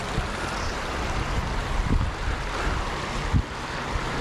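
Creek water rushing steadily over a shallow gravel riffle, with wind buffeting the microphone in low rumbles and a few thumps.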